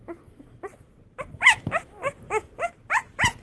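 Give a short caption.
Five-day-old English Springer Spaniel puppies squeaking and whimpering as they nurse, in short calls that come in several bursts.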